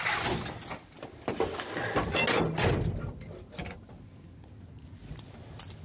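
Knocks, clunks and handling noises in the cab of a 1959 Ford F-600 truck, with two loud knocks about two seconds in and quieter rattles after. The engine is not running.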